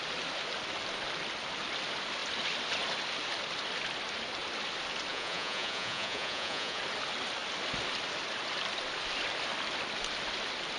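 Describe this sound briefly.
River current rushing and rippling steadily around the boulders and the pontoon boat's hulls.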